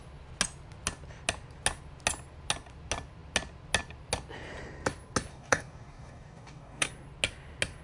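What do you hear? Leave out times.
Hand hammer striking red-hot rebar on an anvil to forge a hook.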